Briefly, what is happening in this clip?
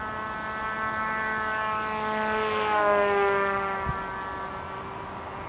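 Propeller and motor of a 600 Mini Pop radio-controlled model aeroplane making a flyby.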